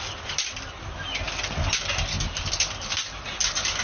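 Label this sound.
fish handling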